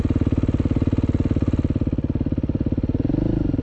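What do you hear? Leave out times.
Husqvarna 450 single-cylinder four-stroke motorcycle engine running under load as the bike is ridden over dirt. It revs up and drops back several times, with steadier stretches between.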